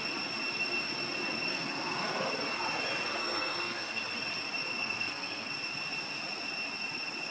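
Steady background noise with a continuous high-pitched whine held on one pitch.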